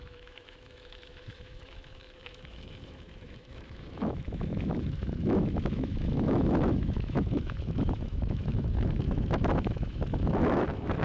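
Wind buffeting the microphone. A low rumble at first turns into loud, gusty rumbling from about four seconds in.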